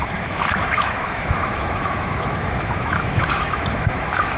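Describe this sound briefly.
Choppy sea water sloshing and splashing over a camera held at the waterline, heard as a continuous wash broken by many short, sharp splashes.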